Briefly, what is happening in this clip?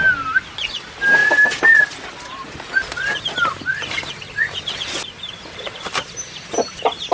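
Chicks peeping in short rising-and-falling calls, disturbed as their mobile pen is moved.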